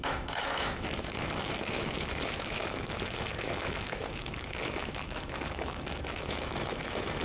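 Small clear plastic bag of 3D-printer hardware crinkling quietly as it is handled and its contents sorted through, with many small clicks. It is louder briefly just after the start.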